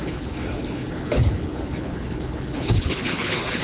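Fireworks stock going off inside a burning shop: two dull bangs about a second and a half apart, then a spell of crackling near the end, over a steady rush of noise from the fire and the hose spray.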